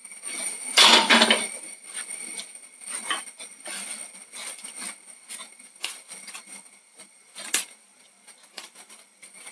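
Clay cooking pot set down on a gas hob's metal pan support with one loud knock about a second in. After it comes faint, irregular crackling of coconut oil heating in the pot.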